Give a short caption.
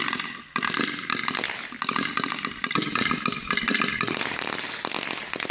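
A 100-shot firecracker belt going off under an upturned paint can.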